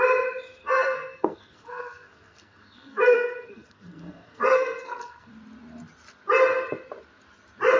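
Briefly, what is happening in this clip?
A dog barking in a shelter kennel.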